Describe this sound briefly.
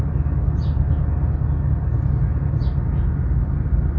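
Steady low drone of a large wood chipper running.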